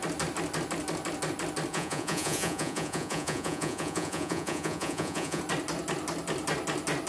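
CNY portable embroidery machine stitching steadily, its needle bar ticking in a rapid, even rhythm as it test-runs after its power supply was replaced.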